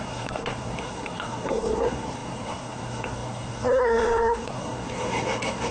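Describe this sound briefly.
Domestic cat in heat giving a few short, low yowling calls.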